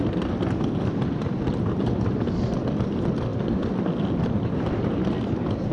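Street ambience on a busy pedestrian shopping street: footsteps on paving stones over a steady low rumble, with faint light ticks throughout.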